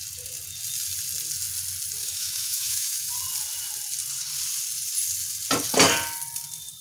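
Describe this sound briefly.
Hot oil sizzling steadily in a non-stick frying pan as a cabbage-and-egg pancake is slid out onto a plate.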